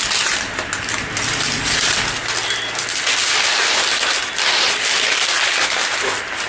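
Sheets of paper, including a stencil transfer sheet, rustling and crinkling as they are handled and folded, in several short bursts, loudest about four and a half seconds in.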